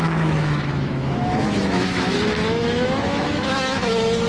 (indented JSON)
{
  "title": "Castle Donington, UK - British Motorcycle Grand Prix 2003 ... moto grand prix ...",
  "date": "2003-07-12 09:50:00",
  "description": "Free Practice ... part one ... Melbourne Loop ... Donington Park ... mixture of 990cc four strokes and 500cc two strokes ... associated noises ... footsteps on gravel ... planes flying into East Midlands Airport ... etc ... ECM 959 one point stereo mic to Sony Minidisk ...",
  "latitude": "52.83",
  "longitude": "-1.38",
  "altitude": "96",
  "timezone": "Europe/Berlin"
}